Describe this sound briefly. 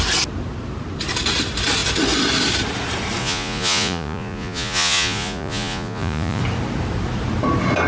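Hands-on work at a car's rear disc brake.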